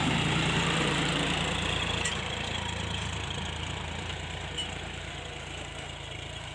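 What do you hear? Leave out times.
John Deere 5045 tractor's three-cylinder diesel engine running steadily under load while pulling a tine cultivator through the soil.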